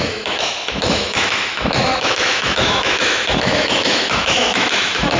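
Tap shoes' metal taps striking a wooden floor in a rapid, rhythmic tap dance sequence, many crisp taps each second.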